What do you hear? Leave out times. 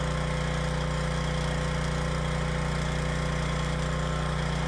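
Stick welding arc from a Hobart Stickmate welder burning a cellulose-coated rod: the harsh, steady crackle and hiss of a 6010-type digging arc over a steady low machine hum.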